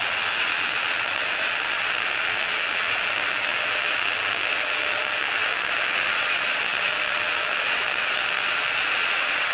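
Steady, even outdoor hiss picked up by the nest camera's microphone, with no distinct calls or sudden sounds.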